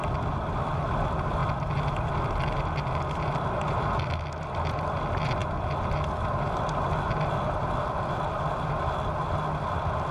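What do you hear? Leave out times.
Steady rush of wind over a bike-mounted action camera's microphone while riding a road bike, mixed with road and tyre noise.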